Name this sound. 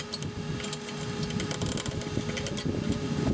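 brush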